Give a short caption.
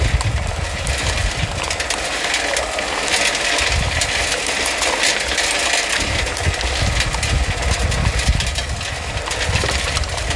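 Scale model gold trommel at work: soil clods and small stones crunching and rattling as they tumble through its rotating screen drum, with many small clicks over an uneven low rumble.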